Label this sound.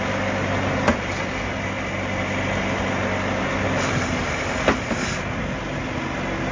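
garbage truck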